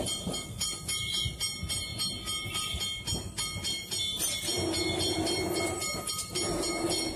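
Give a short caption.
Old Kolkata street tram running, heard from inside the car: a loud, continuous rattling and clattering of the car body and its wheels on the rails, with a hum that comes and goes in stretches.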